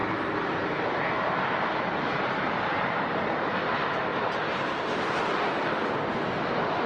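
Jet airliner engines running, a loud, steady rush of noise with faint whining tones.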